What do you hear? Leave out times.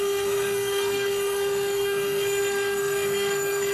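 Spindles of a multi-head CNC router engraving an MDF board: a steady whine with the hiss of the bits cutting into the board, unchanging throughout.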